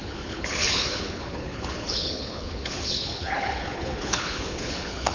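Room tone of a large reverberant hall: a steady low rumble with indistinct distant voices and two sharp clicks near the end.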